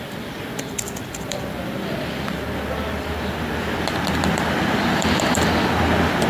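Irregular light clicks and taps from a dry twig knocking and scratching on hard, dry ground during play with a cat, in small clusters early on and again about three and a half to five and a half seconds in. A low rumble grows slowly louder underneath from about halfway through.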